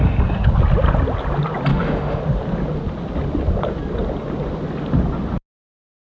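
Water lapping and dripping around a kayak sitting on calm water, with a few small splashes and drips. It cuts off suddenly about five seconds in.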